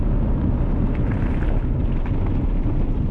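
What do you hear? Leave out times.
Steady loud wind buffeting on the camera microphone as the bicycle rides along, with a few faint rattles from the bike.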